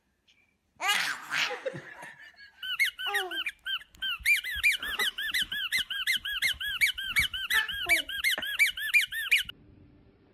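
Rubber giraffe squeeze toy squeaking over and over, about three quick rising-and-falling squeaks a second, with a baby laughing. The squeaking starts about two and a half seconds in and stops suddenly near the end.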